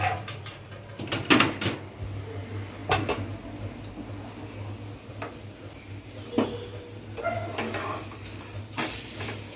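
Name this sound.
kitchen utensils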